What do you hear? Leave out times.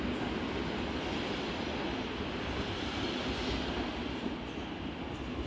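An EP07-hauled Intercity passenger train rolling through the station, a steady loud noise of wheels running on the rails.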